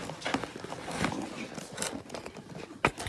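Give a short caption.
Cardboard dinosaur-toy box being handled: irregular knocks, taps and crackling.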